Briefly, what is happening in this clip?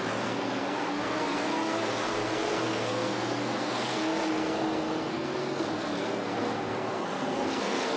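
Several dirt-track modified race cars running at speed on the oval at once, their engines overlapping and rising and falling in pitch as the cars accelerate and ease off.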